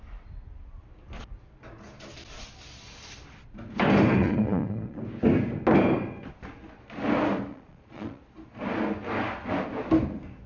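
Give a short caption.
A plywood sheet being handled: wood sliding and scraping, with knocks, in three bursts with pauses between.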